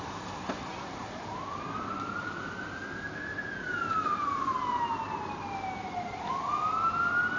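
Fire engine siren wailing, its pitch rising and falling slowly: it climbs, sinks, climbs again and starts to fall near the end.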